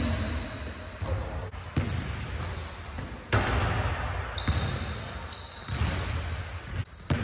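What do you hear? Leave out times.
Basketball bouncing hard on a hardwood gym floor during dunk attempts, with repeated sharp thuds of the ball, rim and landings in a large gym.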